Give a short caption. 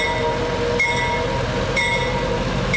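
GE 44-tonner diesel locomotive approaching and passing with its passenger train.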